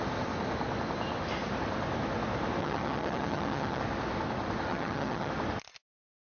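Komatsu PC50 mini excavator's diesel engine running steadily under work, cutting off suddenly about five and a half seconds in and coming back briefly just before the end.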